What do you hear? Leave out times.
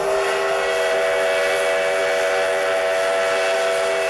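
Steam whistle of Sierra Railway No. 3, a Rogers-built steam locomotive, howling in long blasts with several notes sounding together, heard from the cab.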